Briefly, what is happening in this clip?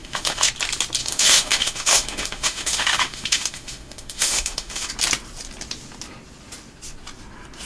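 Foil booster-pack wrapper crinkling and tearing as a Pokémon card pack is ripped open, with quick sharp rustles and clicks of the cards being handled.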